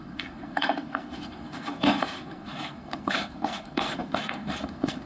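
Short plastic clicks and taps as a hand screws the cap onto a motorcycle's rear brake fluid reservoir, with a dozen or so irregular ticks and one louder click about one and a half seconds in.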